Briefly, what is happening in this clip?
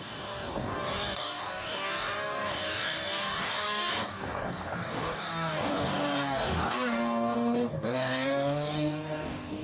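BMW competition car accelerating hard at full throttle.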